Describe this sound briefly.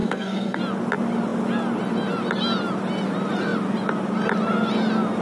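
Many short, overlapping calls from a flock of seabirds, over a steady low hum, with a few sharp ticks.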